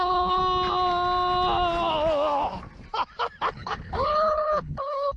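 A man's long drawn-out yell, held on one pitch for about three seconds and wavering as it drops, as he tumbles off his bicycle into the snow. Then comes a brief jumble of short sharp sounds and two shorter cries.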